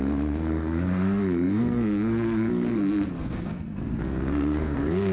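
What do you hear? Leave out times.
MX2 motocross bike engine heard from the rider's helmet, revving up and down over and over as the throttle opens and closes through the lap, with a few short drops where the throttle is shut.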